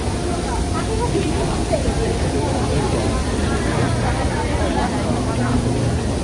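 Taipei MRT train standing at the platform with its doors open while passengers board: a steady hum of the train and station, growing lower and stronger about halfway through, under the murmur of voices.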